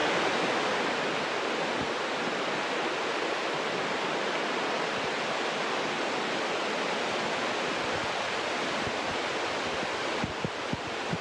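Steady rush of a fast-flowing woodland creek over rapids. A few soft footsteps in fallen leaves come near the end.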